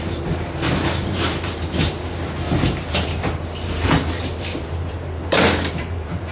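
Cardboard box and plastic packaging handled and rustled during unpacking: scattered short rustles and knocks, with one louder sharp rustle about five and a half seconds in. A steady low hum runs underneath.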